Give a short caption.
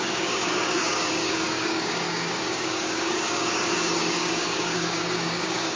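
Shark Stratos upright vacuum cleaner running on carpet, its motor hum and brushroll steady.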